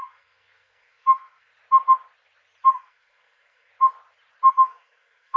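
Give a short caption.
Collared owlet calling: short, mellow whistled notes repeated in phrases of one, a quick pair.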